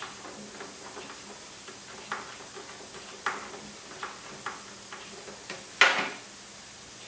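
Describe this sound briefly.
Scattered light clicks and knocks of plastic motorcycle fairing panels and their fasteners being handled and fitted by hand, coming at irregular intervals.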